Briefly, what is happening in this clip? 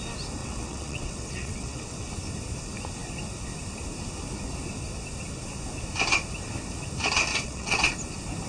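African bush elephant blowing dust out of its trunk over its body in a dust bath.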